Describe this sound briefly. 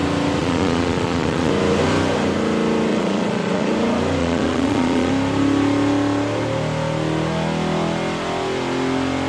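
582 cubic-inch big block Chevrolet V8 running on an engine dyno, its pitch stepping between steady engine speeds.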